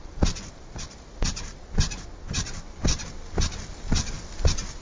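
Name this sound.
bed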